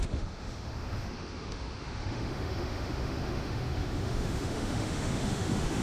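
Steady rush of river water pouring over a small waterfall and rapids into a rock pool, growing a little louder from about one and a half seconds in.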